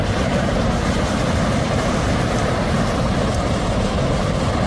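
Narmada River water rushing over rocks in fast rapids, a steady, even rush with no let-up.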